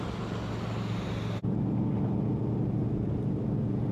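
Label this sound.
boat motor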